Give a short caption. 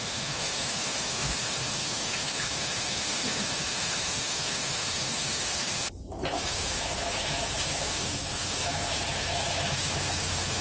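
Kitchen faucet running water into a stainless steel stockpot in the sink, a steady rush.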